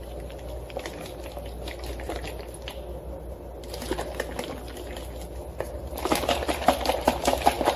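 Chia seeds and almond milk sloshing inside a lidded plastic tub as it is shaken by hand to mix them. The sound is faint at first and grows louder and busier over the last few seconds.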